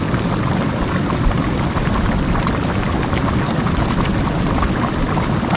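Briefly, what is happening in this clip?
Geothermal hot springs and mud pots bubbling and spitting, a steady dense sputter scattered with small pops.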